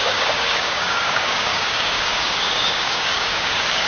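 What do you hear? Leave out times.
Small lake waves lapping softly at the shore, a steady patter of little splashes. Faint short bird chirps come through a few times.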